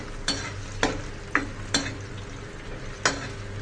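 A metal spoon scraping and knocking against a black frying pan in irregular strokes, about two a second, over the steady sizzle of onions and garlic frying in hot oil for a tadka (spiced tempering).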